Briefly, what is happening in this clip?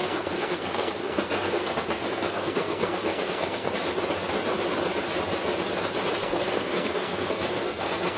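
Front-loading washing machine on its spin cycle with a heavy weight in the drum: the badly unbalanced load shakes the whole machine into a loud, steady, rapid clatter and banging as it tears itself apart.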